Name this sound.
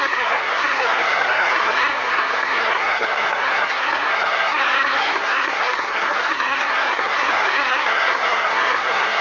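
applause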